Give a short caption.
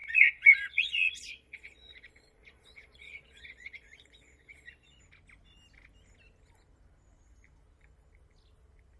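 Common blackbird singing: a loud, fluty warbled phrase that ends in a higher, squeakier twitter. A long pause with only faint notes follows.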